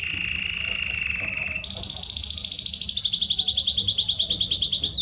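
Belgian canary singing: a steady low trill, then about two seconds in a louder, very fast high trill that steps down in pitch, then quickly repeated falling notes near the end.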